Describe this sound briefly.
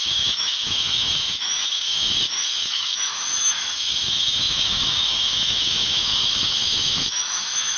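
Angle grinder with a cutting disc cutting into the rim of a glazed ceramic water-lily bowl: a steady high-pitched grinding hiss, with the motor's whine sliding up in pitch again and again as the cut goes on.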